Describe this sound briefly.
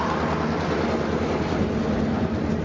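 Union Pacific freight train passing close, with a heavy low rumble from its diesel locomotive and rolling cars.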